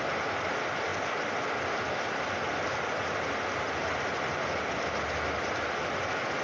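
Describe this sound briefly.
Heavy rain pouring steadily onto a corrugated roof and flooded ground.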